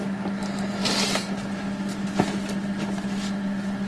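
Handling noise from a video camera being moved: a brief rustle about a second in and a few soft knocks, over a steady low hum.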